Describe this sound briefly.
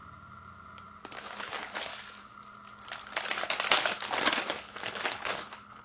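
The plastic wrapper of a Chips Ahoy! cookie package crinkling in irregular bursts as it is handled and turned over.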